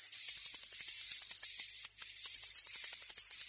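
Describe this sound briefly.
Recorded swiftlet roosting call (suara inap).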